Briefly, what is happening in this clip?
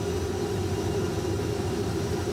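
Steady, loud cockpit rumble of an Airbus A320 full flight simulator on approach, with the gear down and flaps full: simulated engine and airflow noise at low approach thrust, with a faint high whine drifting slightly in pitch.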